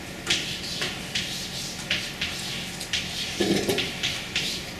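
Scratching and rustling on paper in short, irregular strokes, several a second, as when writing notes. A short low sound comes a little past halfway.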